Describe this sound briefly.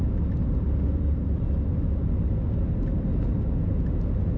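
Steady low roar of an Airbus A321's jet engines and airflow heard inside the cabin at a window seat, during the takeoff run and initial climb.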